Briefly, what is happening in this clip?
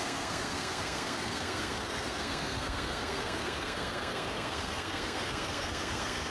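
Waterfall cascading down a rock face and splashing over boulders: a steady, loud rush of water.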